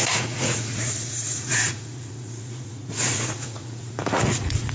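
Short bursts of breath and rustling handling noise over a steady low hum, with a cluster of knocks and rustles near the end as the recording device is handled.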